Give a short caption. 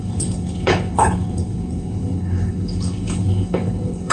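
Rice flour, milk and water being mixed into a thin batter in a glass bowl: soft wet stirring with scattered light clicks against the glass, over a faint steady low hum.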